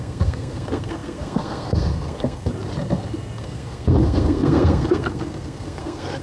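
Irregular scuffs, taps and knocks of shoes and hands on rough concrete as someone clambers, with a louder cluster of scraping and knocking about four seconds in.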